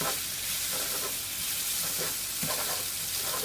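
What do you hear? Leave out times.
Noodles sizzling as they fry in a nonstick frying pan, stirred and tossed with a silicone spatula in many quick scraping strokes over most of the time. Two sharp clicks.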